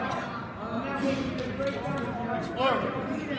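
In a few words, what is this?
crowd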